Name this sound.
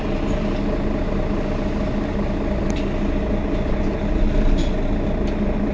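bus engine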